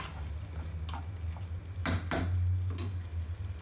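A cooking utensil scraping and knocking against a pan as onion pieces are stirred into a thick tomato masala gravy, with the gravy sizzling underneath. There are several separate scrapes, the loudest a pair about two seconds in.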